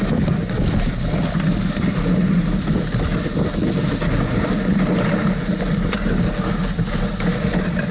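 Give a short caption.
Dog sled runners scraping over snow as the dog team pulls, a steady low rumble with hiss above it. Wind buffets the microphone.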